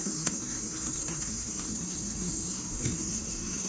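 Steady, high-pitched chorus of insects, one unbroken shrill tone over a low rumble.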